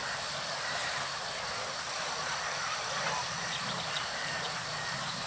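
Steady rush of shallow river water running over stones, with a few faint short calls above it.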